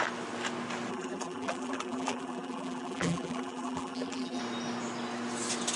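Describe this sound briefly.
Scattered wooden knocks and clatters as a rough cedar slab is handled and set down against a wooden frame.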